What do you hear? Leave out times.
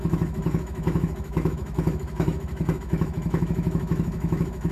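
1935 Villiers WX11 single-cylinder stationary engine running steadily, an even rapid beat of firing strokes at a constant speed.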